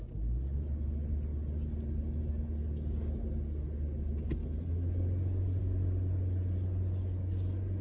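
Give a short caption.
SUV engine heard from inside the cabin while driving over sand dunes.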